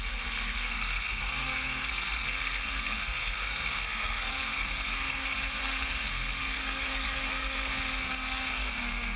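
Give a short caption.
Electric motor and propeller of a 9 kg RC Cessna 185 floatplane droning in flight, heard from a wing-mounted camera with a strong rush of slipstream wind.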